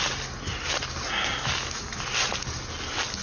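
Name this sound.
footsteps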